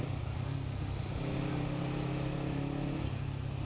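Kawasaki Ninja 250's parallel-twin engine running at a steady, even pace while the bike is ridden, with wind and traffic noise around it.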